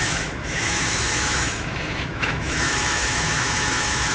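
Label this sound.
LEGO motor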